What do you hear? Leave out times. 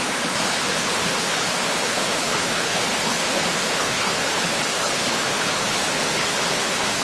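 Waterfall cascading over rock tiers into pools: a steady, even rush of falling water.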